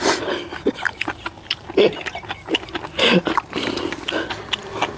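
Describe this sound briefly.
Close eating sounds of spicy stir-fried webfoot octopus: wet chewing, lip-smacking and slurping, with metal spoons clicking against metal bowls.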